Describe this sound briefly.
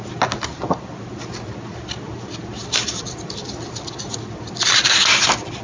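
Construction paper and paper cut-outs being handled on a desk: rustling and sliding of sheets, with sharp taps and clicks now and then, over a faint steady low hum.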